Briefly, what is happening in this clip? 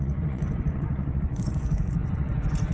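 Wind buffeting the microphone: a steady, flickering low rumble, with a few faint ticks and rattles over it.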